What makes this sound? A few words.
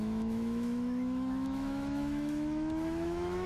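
motorcycle engine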